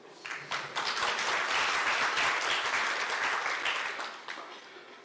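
Audience applauding: a dense patter of clapping that swells about half a second in and fades away near the end.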